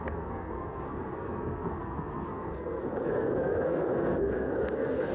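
Heavy hailstorm: hailstones and rain pelting paving stones in a dense, steady hiss that grows louder about three seconds in.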